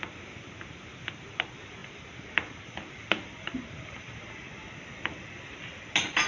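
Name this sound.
fork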